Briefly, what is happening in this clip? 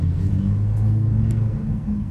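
Ferrari 812 Superfast's V12 running at low speed, a steady deep drone.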